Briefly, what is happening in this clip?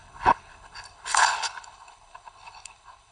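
Hand tools being handled and set down: a few light clicks and taps.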